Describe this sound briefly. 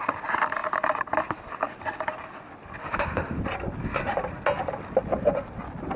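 Waterfowl calling.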